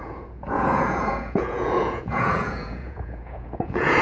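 A bagpipe bag being blown up through the blowpipe, in about four long breathy blows, with a couple of short clicks between them.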